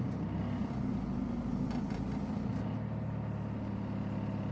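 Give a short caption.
Backhoe loader's diesel engine running steadily while its arm lifts a slung log into a tipper truck, the engine note rising and falling a little as the hydraulics work.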